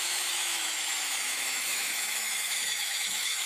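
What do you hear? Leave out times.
Electric drill boring deeper into a masonry wall to take a dynabolt sleeve anchor.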